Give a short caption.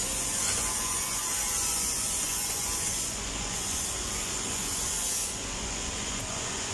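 Arc welding on a metal frame.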